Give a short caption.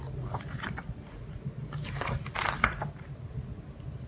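Glossy pages of a large illustrated book turned by hand, a faint papery swish and crinkle with each turn, several times.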